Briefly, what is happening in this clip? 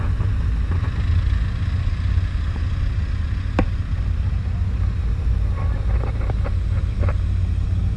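Classic cars driving slowly past one after another, their engines running with a low rumble.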